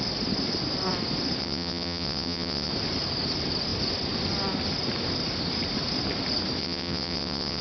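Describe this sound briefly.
Steady high-pitched chorus of field insects such as crickets, unbroken throughout, with a few faint clicks.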